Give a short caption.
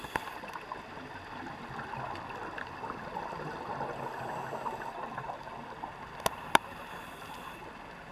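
Underwater rush of water around the camera.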